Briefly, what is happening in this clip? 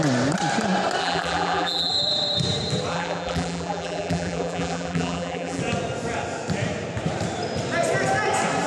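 Pickup basketball game on a hardwood gym floor: the ball bouncing and knocking, and bursts of short high squeaks from sneakers, with players' voices echoing in the large hall.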